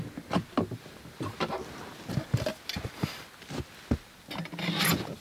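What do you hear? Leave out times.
Footsteps crunching in deep snow.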